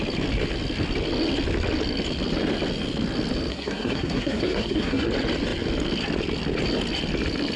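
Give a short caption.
Mountain bike riding down a dirt singletrack: tyres rolling over dirt and the bike rattling over bumps.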